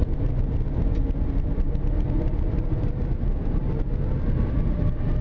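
Airbus A380 engines and airframe heard in the cockpit: a steady low rumble, with a faint whine that slowly rises in pitch through the second half as the engines spool up for takeoff.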